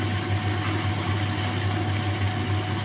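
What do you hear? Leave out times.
Marinated chicken strips frying in hot oil in a grill pan, a steady sizzle, over a steady low hum.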